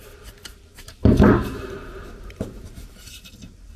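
A screwdriver working the last cover screw out of a small aluminium attenuator case, with faint clicks and scrapes. About a second in comes a single loud knock that rings on briefly, and a sharper click follows a little later.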